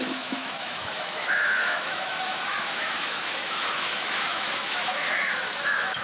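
Crows cawing a few times in short calls, over the steady hiss of diced palm sprouts frying in oil in a pot.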